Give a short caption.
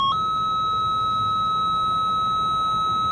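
A two-tone radio activation signal.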